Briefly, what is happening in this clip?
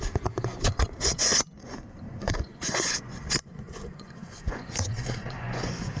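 Knocks, clatter and scraping of tools and parts being handled on a workbench.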